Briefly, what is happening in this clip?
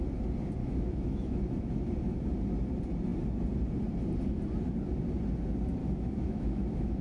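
Cabin noise of a jet airliner in its climb after take-off, heard at a window seat over the wing: a steady, deep rumble of the underwing turbofan engine and airflow, with a few faint steady hums above it.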